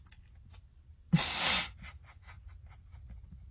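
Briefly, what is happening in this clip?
A person eating a sandwich.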